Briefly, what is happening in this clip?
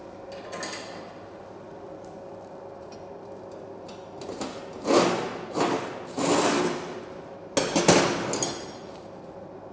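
Tack-welded steel angle frame shifted and knocked against a steel welding bench while it is squared up before the final weld.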